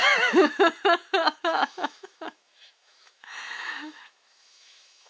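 An adult laughing in a quick run of short bursts for about two and a half seconds, then a softer breathy sound near the middle.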